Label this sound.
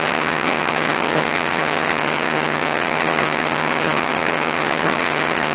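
radio static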